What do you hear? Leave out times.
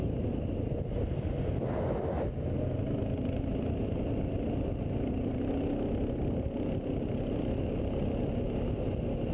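Honda Foreman 500 ATV's single-cylinder engine running steadily while riding along a gravel road, its pitch wavering slightly with the throttle under a constant rush of wind and road noise.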